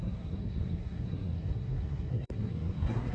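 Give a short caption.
Cabin noise inside an Airbus A320 taxiing: a steady low rumble with a thin constant whine.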